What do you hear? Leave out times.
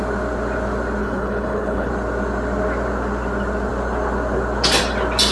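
Hunter Douglas Pirouette PowerView motorized shade running, a faint steady hum.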